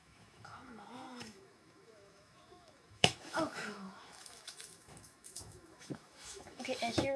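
Cardboard toy box being handled and turned on a wooden floor, with one sharp knock a little under three and a half seconds in and a run of clicks and rustles near the end. A quiet voice murmurs in between.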